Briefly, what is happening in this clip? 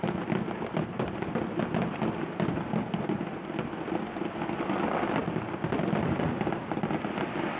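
Fireworks display.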